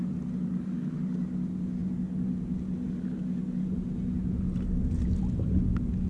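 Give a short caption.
Boat motor running steadily.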